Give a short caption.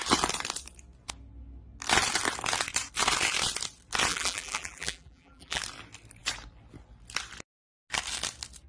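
The dried, painted outer shell on soft clay fruit models crackles and crunches as hands squeeze them, so the coating cracks and flakes off.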